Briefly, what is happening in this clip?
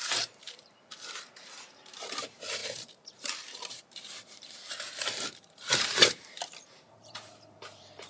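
Outdoor garden sound with faint bird chirps and scattered light clicks.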